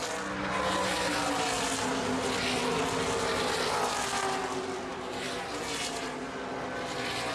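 ARCA stock cars racing past the grandstand at full throttle, several engines overlapping, each one's pitch dropping as it goes by.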